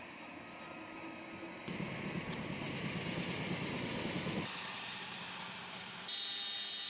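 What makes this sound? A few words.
helicopter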